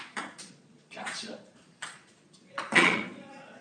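Ping-pong ball clicking off paddles and table during a rally, a few sharp hits roughly a second apart, the loudest about three seconds in.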